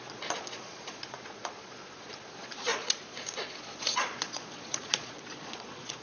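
Scattered light metallic clicks and taps as a direct-injection fuel rail is worked down over the injectors and onto its mounting studs. They come a little louder and more often from about two and a half seconds in.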